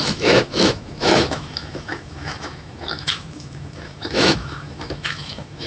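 A person chewing a mouthful of rice and lamb, faint and close to the microphone: a quick run of chewing sounds in the first second and a half, then a few single ones spaced a second or so apart.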